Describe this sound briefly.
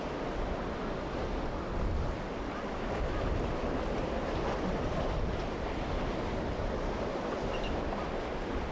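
Rough surf breaking and churning, with wind buffeting the microphone in gusty low rumbles.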